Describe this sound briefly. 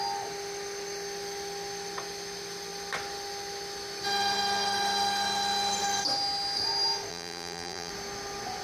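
High-speed router spindle of an all-in-one woodworking machine running with a steady whine while boring holes.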